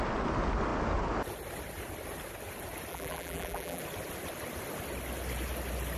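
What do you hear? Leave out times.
River water rushing over shallow rocky riffles as a steady wash of noise.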